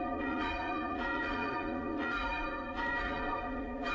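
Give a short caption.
Two church bells swung and rung by hand with ropes.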